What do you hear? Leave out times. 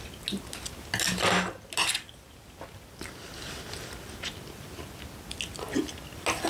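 Chopsticks and a spoon clicking and scraping against a plastic food container while someone eats, in two short clusters.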